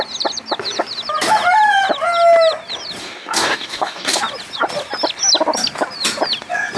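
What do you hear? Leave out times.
Chicks peeping without pause in rapid, high, falling chirps.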